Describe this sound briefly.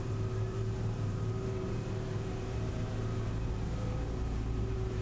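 Fishing boat's engine running steadily under way, a constant low hum with a steady pitch, heard from inside the wheelhouse.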